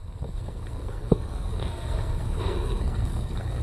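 Outdoor wind rumbling on the microphone, growing slightly louder, with a single sharp click about one and a half seconds in.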